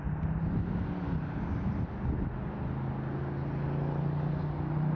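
Distant airliner jet engines rumbling as a twin-engine Boeing 737 touches down, with a steady low hum that settles in about halfway through.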